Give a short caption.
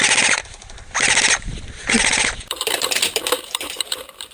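Airsoft rifle firing on full auto in repeated bursts.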